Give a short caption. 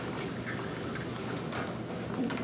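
Room noise in a small hall.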